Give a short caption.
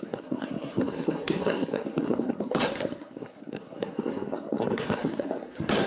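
Fireworks going off.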